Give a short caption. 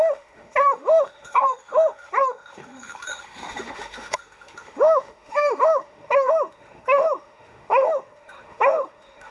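Beagles baying over a wild boar shot in the river.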